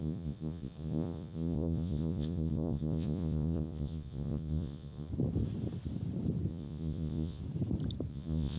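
Wind buffeting a handheld camera's microphone: a low rumble that swells and falls unevenly, with a few short clicks scattered through it.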